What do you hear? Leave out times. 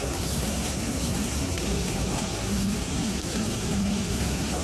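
Beef and seafood sizzling over a tabletop charcoal grill: a steady hiss, with a low steady hum underneath that drops out now and then.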